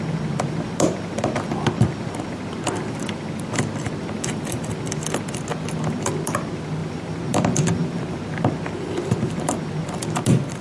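Small irregular metallic clicks and light scrapes from a hook pick lifting the pins of an old Ruko six-pin oval cylinder under tension from a pry bar. The clicks are the pins giving feedback as they are pushed and set. Two sharper clicks come about a second before the end.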